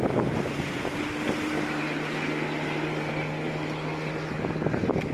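Outboard motor of a rubber boat running at speed, with water rushing and wind buffeting the microphone. A steady engine hum stands out in the middle, and the wind gusts come harder near the end.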